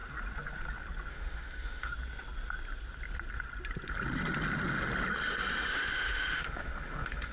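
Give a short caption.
Scuba diver's regulator breathing heard underwater: a hissing inhale.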